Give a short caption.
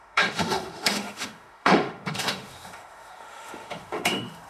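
Irregular knocks and clunks of metal parts and tools being handled and knocked about.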